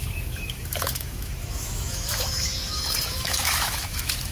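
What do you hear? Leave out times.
River water trickling, splashing and dripping as a fine-mesh ring net trap is pulled up out of the water and drains through the netting.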